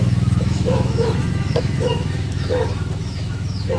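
Birds calling: a regular run of short, high, falling chirps about two to three a second, with shorter lower notes between them, over a steady low hum.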